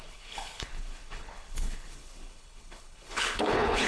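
Indo Board balance trainer in use: the wooden deck knocking and shifting on its roller, with a few sharp knocks and then a louder clattering thump near the end as the board tips and strikes.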